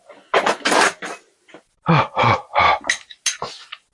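Irregular clinking and clattering of metal hand tools, about a dozen short knocks and rattles spread over a few seconds.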